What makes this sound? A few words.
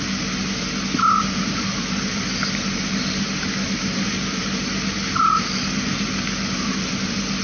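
animal call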